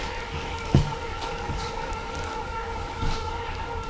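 Steady room hum of several fixed tones, with one dull thump about a second in and a few fainter knocks after it.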